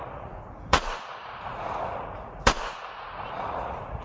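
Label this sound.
pistol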